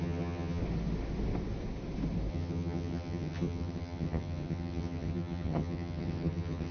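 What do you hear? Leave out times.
A car driving slowly through a flooded street, heard from inside the cabin. There is a continuous low rumble of the engine and of floodwater washing against the wheels and body, swelling and easing as it goes.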